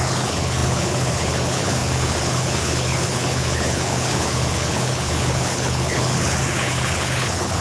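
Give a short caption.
Engine of a large wooden river taxi boat running steadily under way, a low drone with the rush of its churning wake alongside.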